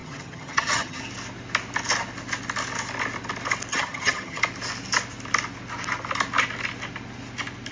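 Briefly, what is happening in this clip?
Stiff clear plastic blister packaging of a diecast toy car being handled and opened.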